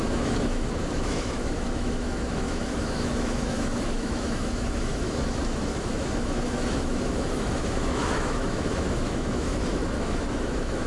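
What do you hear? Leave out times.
A car driving on the road: steady low road and tyre rumble with a faint steady hum.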